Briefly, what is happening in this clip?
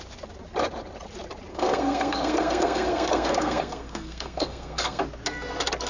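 Janome computerized sewing machine stitching through layers of fabric in short runs.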